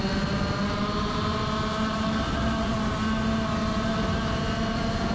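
Racing go-kart engine at full throttle down a straight, its pitch rising slowly as the kart gathers speed.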